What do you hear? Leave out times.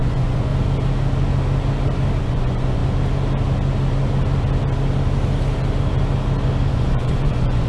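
Double-decker bus idling at a standstill, heard from inside: a steady low engine hum.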